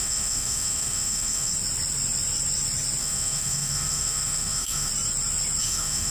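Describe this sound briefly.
Steady high-pitched insect drone.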